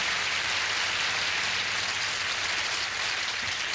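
Studio audience laughing and applauding, with a steady low hum underneath.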